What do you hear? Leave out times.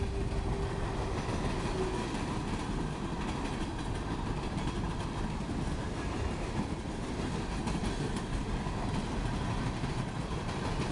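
CSX diesel freight train rumbling past, heard from inside a truck.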